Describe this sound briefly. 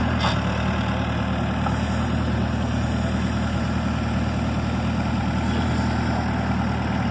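Backhoe loader's diesel engine running steadily while it works the digging arm.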